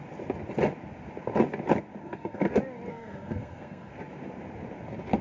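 A few sharp knocks and clicks over a steady background hiss, the loudest about one and a half seconds in and another near the end, as things are handled close to the microphone.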